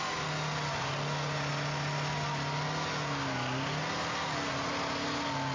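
Off-road vehicle engine running at high revs under load, its pitch held fairly steady with small dips and rises.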